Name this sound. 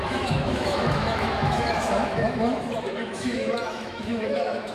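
basketball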